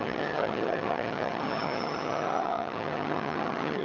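Steady traffic noise of a busy city street, with buses and cars passing, and voices of passers-by talking nearby.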